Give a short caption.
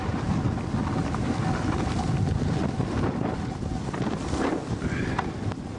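Wind rushing over the microphone of a camera carried by a moving snowboarder, with the board scraping over packed snow.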